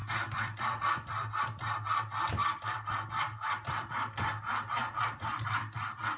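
Hand fretsaw cutting a piece of wood in quick, even back-and-forth strokes, a rasp about four times a second.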